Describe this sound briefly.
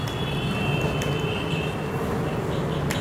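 Steady low background hum, with light brushing of cotton uniform cloth being smoothed flat by hand on a cutting table. Faint high tones come and go.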